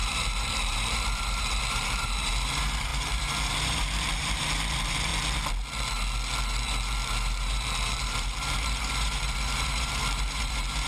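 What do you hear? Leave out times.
Modified pulling tractor's two Hemi V8 engines, heard from on board.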